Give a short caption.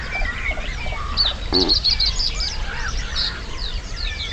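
A spring dawn chorus: many wild birds calling and singing at once.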